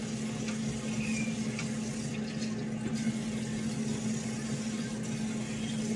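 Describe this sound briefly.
Tap water running steadily into a sink, rinsing dish soap off a plastic stencil held under the stream.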